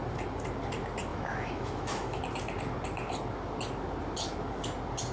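Light handling noises of a paper craft: irregular soft clicks and rustles as a paper circle is handled and pressed down onto a glued paper cutout, over a steady low hum.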